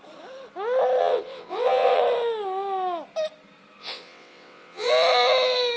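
Young boy crying hard: three drawn-out wails, each sliding down in pitch, with short pauses between.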